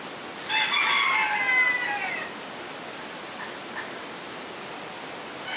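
A rooster crowing once, about half a second in: one long call of nearly two seconds that falls in pitch at the end.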